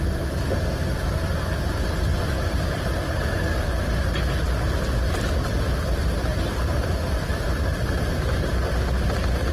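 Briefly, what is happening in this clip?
Scania N94UD double-decker bus running on the road, its diesel engine making a steady low drone with tyre and road noise.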